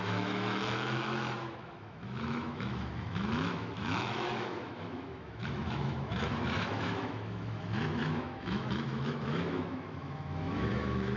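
Monster truck engine revving hard, its pitch rising and falling again and again as the truck accelerates and backs off over the dirt.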